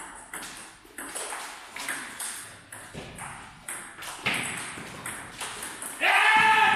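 Table tennis rally: the ball clicking sharply and repeatedly off the paddles and the table. Near the end a loud, held vocal cry cuts in over it, louder than the clicks.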